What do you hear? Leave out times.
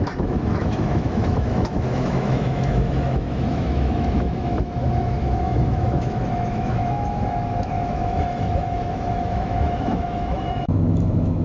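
Heavy vehicles passing on a busy street.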